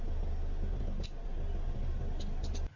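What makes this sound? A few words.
car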